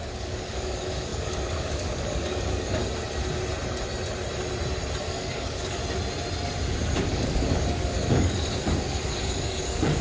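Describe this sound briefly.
A rusty 1971 Plymouth station wagon being levered up onto a steel car-trailer deck with a wooden pole under its tire: squeaks, creaks and scattered clunks.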